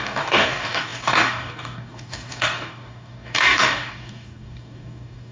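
Stiff clear plastic lure packaging crinkling and crackling as it is pried open by hand, with one loud sharp snap about three and a half seconds in.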